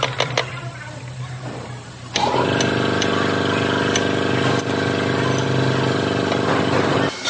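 A few sharp metal clicks as a hydraulic piston pump's cylinder block is seated by hand. About two seconds in, a steady, pitched machine drone starts suddenly and runs for about five seconds before cutting off abruptly.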